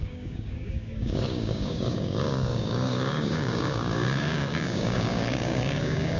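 Several small dirt bikes revving hard together as they launch from a start line. The engines come in sharply about a second in, then run high as the pack accelerates away.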